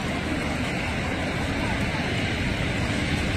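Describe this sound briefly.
Steady outdoor wash of noise on a heavy-rain day, rain and road traffic blended together, with faint distant voices.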